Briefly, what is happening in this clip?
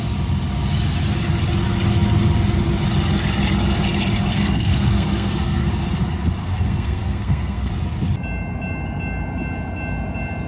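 A CN freight train rolls past close by, with locomotive and freight cars rumbling.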